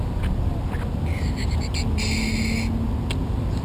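A bird calling, starting a little after a second in and lasting about a second and a half, over a low wind rumble on the microphone, with a few faint clicks.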